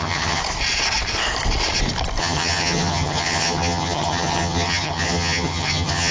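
Mountain bike ridden over bumpy grass, heard from a handlebar-mounted camera: a steady low rumble of wind and tyre vibration with constant rattling and knocking from the bike.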